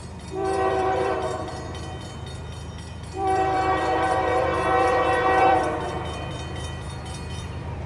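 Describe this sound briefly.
CSX freight train's locomotive horn sounding five blasts as the train approaches, the third one short and the others long. The low rumble of the oncoming train grows underneath.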